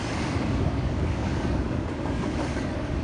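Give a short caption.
BNSF double-stack intermodal freight train's cars rolling past steadily, steel wheels clicking over the rail joints through a continuous loud rolling noise.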